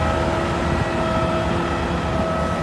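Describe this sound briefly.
FDNY fire trucks running at a working fire: a steady diesel engine drone with a constant high whine on top. A few sharp knocks break through.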